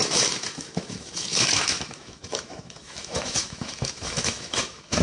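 Gift wrapping and packaging being handled and opened: irregular rustling and crinkling in short bursts, with a soft knock near the end.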